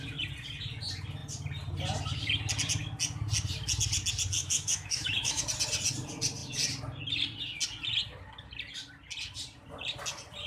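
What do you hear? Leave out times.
Budgerigars chattering and chirping.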